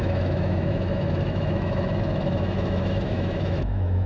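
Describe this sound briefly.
Stand-up jet ski engine running steadily, with water wash around the hull.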